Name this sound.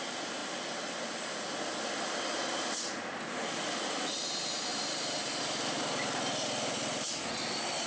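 truck engine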